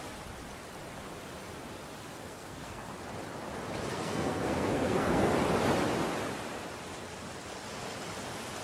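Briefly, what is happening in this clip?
Ocean surf on a beach: waves breaking and washing in.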